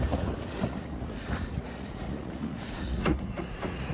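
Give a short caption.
Wind buffeting the microphone over water lapping at a small fishing boat's hull.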